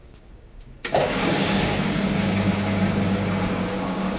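Candy front-loading washing machine starting its cycle about a second in: a sudden steady rush of water filling the drum over a low, even hum.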